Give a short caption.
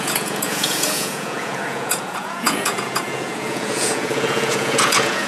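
Scattered light metallic clicks and clinks of steel bolts and a socket tool against the clutch assembly of a Super Splendor motorcycle engine, as the three clutch plate bolts are started and run down by hand.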